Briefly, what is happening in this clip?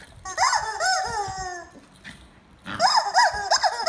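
Welsh corgi puppy barking and yapping in quick, falling high-pitched calls while biting a rubber squeaky chicken toy, which squawks as it is squeezed. A few separate calls come first.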